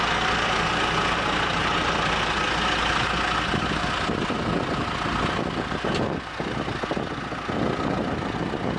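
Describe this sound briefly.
John Deere 410G backhoe's diesel engine idling steadily.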